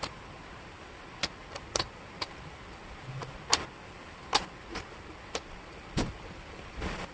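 Thin wooden jigsaw puzzle pieces clicking and tapping on a tabletop as they are picked up and set down, about nine sharp ticks spaced irregularly. Near the end there is a brief shuffle of pieces being slid across the table.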